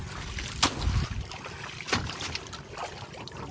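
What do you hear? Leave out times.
Wind on the microphone and water on a small boat at sea, with many scattered knocks and clatters and a faint steady hum throughout.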